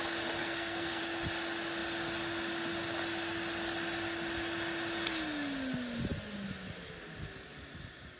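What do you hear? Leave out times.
PYE BV6 vacuum cleaner running with a steady motor hum while vacuuming car carpet, with a few sharp clicks along the way.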